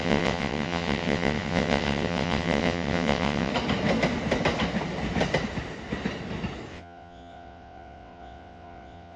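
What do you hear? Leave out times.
Electric commuter trains passing over a level crossing, with dense rumble and wheel clatter.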